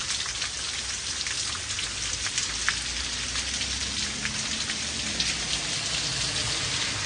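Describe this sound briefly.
Steady rain, an even hiss with many separate drops ticking through it.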